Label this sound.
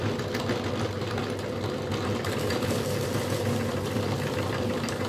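meat grinder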